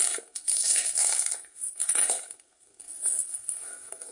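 Crinkling and rustling of plastic packaging and a shopping bag being handled: a few short bursts in the first two and a half seconds, then fainter rummaging.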